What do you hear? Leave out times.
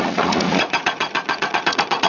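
Hydraulic breaker (rock hammer) on a crawler excavator hammering.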